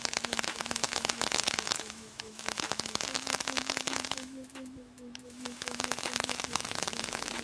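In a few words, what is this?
vape coil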